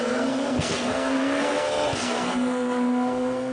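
A Skoda Fabia S2000 rally car's 2.0-litre naturally aspirated four-cylinder engine accelerating hard out of a corner. The engine note climbs, drops sharply at a quick upshift about one and a half seconds in, climbs again and drops at another shift near the end, with a few short cracks along the way.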